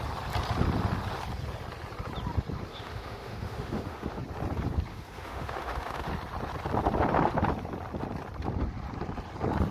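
Wind buffeting the microphone of a phone carried on a moving motorbike: an uneven rush with low rumble, louder about six and a half to seven and a half seconds in.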